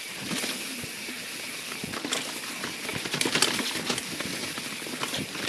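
YT Jeffsy 27 mountain bike rolling fast down a leaf-covered dirt trail: a steady rush of tyre noise over wet leaves and dirt, broken by many irregular clicks, rattles and knocks as the bike hits roots and bumps.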